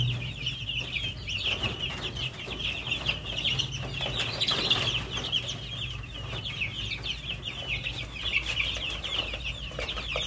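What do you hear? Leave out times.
A group of young chicks peeping constantly, many short high calls overlapping without a break.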